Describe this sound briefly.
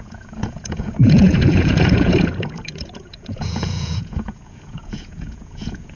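Scuba diver breathing through a regulator underwater.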